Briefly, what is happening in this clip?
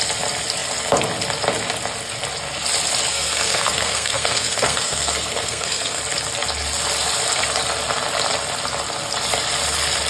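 Coated rohu fish pieces sizzling as they deep-fry in hot oil in a kadai. The sizzle flares up several times as more pieces are dropped in, with a few sharp clicks.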